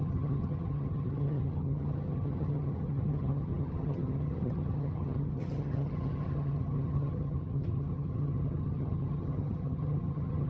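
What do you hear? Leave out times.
Siemens Mireo class 463 electric train running, heard on board: a steady rumble of wheels and running gear with a steady high whine over it.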